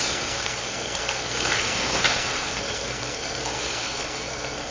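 Chicken breast sizzling as it sears in hot olive oil in a frying pan, with a few light scrapes and taps of a utensil in the pan as the pieces are lifted out.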